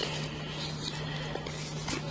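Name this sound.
paper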